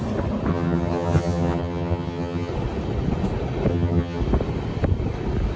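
Passenger train running at speed, heard from inside the carriage: a steady rumble mixed with wind buffeting the microphone at the window, with a few light knocks here and there.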